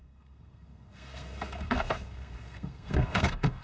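Inside a car cabin: a low steady hum, then from about a second in a rising hiss with a few sharp clicks and knocks, the loudest cluster just after the three-second mark.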